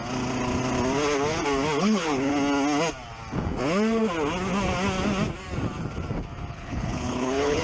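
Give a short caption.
Yamaha YZ125's single-cylinder two-stroke engine racing on a motocross track, its pitch repeatedly climbing under throttle and falling back as the rider shifts and rolls off.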